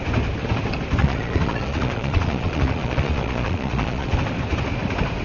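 Pedal boats' paddle wheels churning lake water: a steady low splashing rumble with faint irregular knocks.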